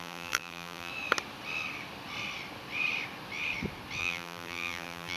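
Three sharp clicks, then an animal calling in a run of about eight short, high-pitched calls about half a second apart.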